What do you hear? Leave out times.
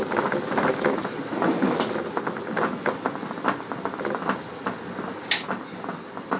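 Subway train running at speed: a steady rumble of steel wheels on the rails with a constant patter of small clicks. A few sharper high clicks sound now and then.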